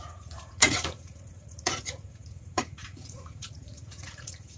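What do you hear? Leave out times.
Metal spatula stirring cuttlefish adobo in an aluminium wok, clinking and scraping irregularly against the pan.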